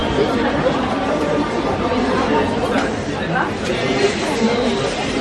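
Indistinct chatter of many people talking at once in a busy restaurant dining room, a steady babble of voices.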